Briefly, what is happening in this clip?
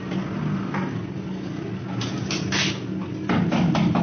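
Handling sounds from measuring a plywood cabinet opening with a steel tape measure: scattered light clicks.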